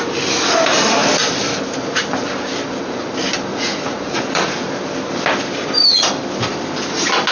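Metal baking sheet knocking and clattering as it is handled on a glass-top stove and slid onto a wire oven rack: scattered sharp knocks, a short high squeak about five and a half seconds in, then a quick run of rattles near the end.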